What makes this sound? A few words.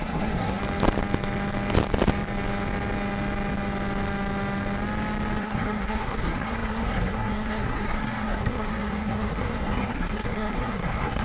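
RC plane motor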